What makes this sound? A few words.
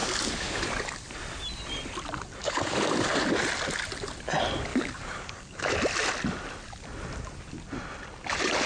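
fish splashing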